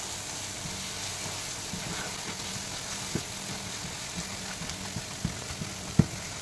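Onions, ginger-garlic paste and ground spices sizzling softly in oil in a non-stick frying pan while a slotted spatula stirs them, with small scrapes and taps of the spatula on the pan and one sharper tap about five and a half seconds in.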